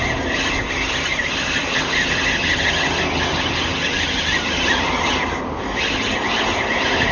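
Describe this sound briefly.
Spinning reel being cranked while reeling in a hooked fish, running noisily with a steady, faintly pulsing high-pitched whine; the reel is noisy because it had been dropped in the water.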